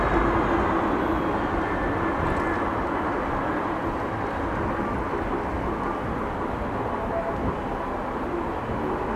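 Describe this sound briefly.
City road traffic heard from a moving bicycle: cars and vans passing one after another, each swelling and fading, over a steady rush of riding noise.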